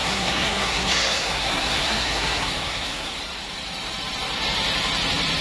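Sawmill band saw running and cutting wood: a steady hissing rasp of the blade over the low hum of its drive. It eases a little around the middle and then picks up again.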